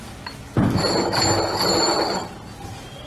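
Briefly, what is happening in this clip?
Metal gas-line fittings and the steel oxygen bomb of a bomb calorimeter being handled.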